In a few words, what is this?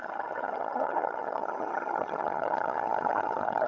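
scuba bubbles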